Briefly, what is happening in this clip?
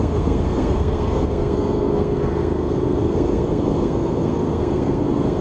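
Vehicle engine running steadily at road speed, with road and wind noise on the microphone.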